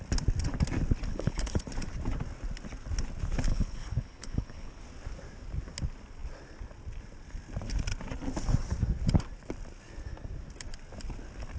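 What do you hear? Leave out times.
Mountain bike riding down rocky singletrack: tyres rolling over rock and dirt with a steady low rumble, and frequent sharp knocks and clatter from the bike as it jolts over the rocks.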